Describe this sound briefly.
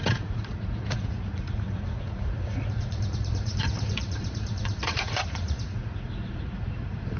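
5.56×45 mm cartridges being pressed one at a time into a rifle magazine.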